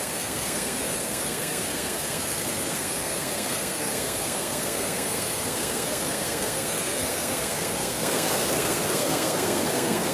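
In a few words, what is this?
river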